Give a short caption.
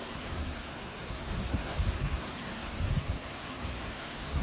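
Steady rain from a hurricane falling on trees, plants and the ground, as an even hiss.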